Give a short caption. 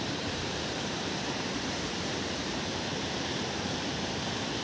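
Rushing stream water: a loud, steady rush with no change in level.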